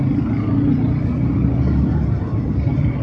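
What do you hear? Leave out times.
City street traffic: a steady rumble of cars and other vehicles running and passing.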